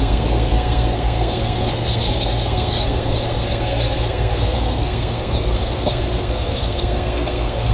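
Tissue rubbing and wiping across the back of a phone's LCD panel, a soft scratchy rubbing, as oil is cleaned off the panel.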